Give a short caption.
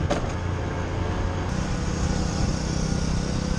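Motorcycle engine running while riding, with its pitch rising and falling as the bike speeds up and changes gear.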